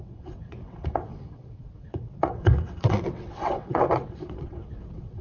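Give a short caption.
A plastic card scraping and clicking as it is worked around the rubber diaphragm of a carburettor piston, tucking the diaphragm's edge into place.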